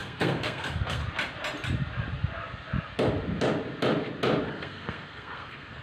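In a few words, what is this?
hammer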